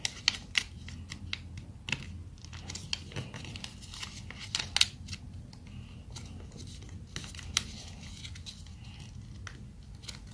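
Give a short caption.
A square of white paper being folded and creased by hand: soft rustling and crinkling with many short, irregular crackles as the folds are pressed down.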